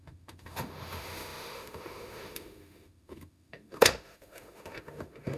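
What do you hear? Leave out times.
A cardboard toy box being handled and opened, with several stretches of cardboard rubbing and sliding.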